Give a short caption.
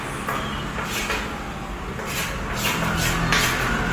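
Chalk scratching on a blackboard in a run of short, irregular drawing strokes.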